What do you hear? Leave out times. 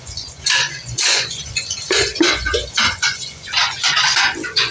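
Dishes being washed by hand at a sink: plates and plastic bowls knocking and clattering against the sink and wire dish rack at irregular moments, with several short gushes of running water as they are rinsed.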